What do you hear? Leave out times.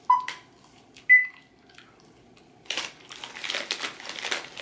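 Film-leader countdown beeps.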